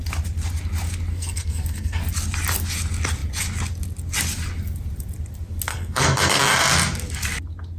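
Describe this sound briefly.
Spin-on oil filter on a Suzuki SV650 being loosened with a cap-style filter wrench: scattered small clicks and creaks.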